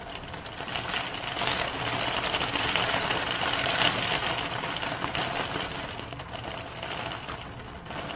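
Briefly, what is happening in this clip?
Steady rain.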